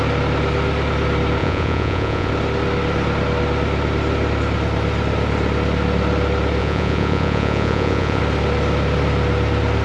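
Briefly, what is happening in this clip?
Narrowboat's diesel engine running steadily.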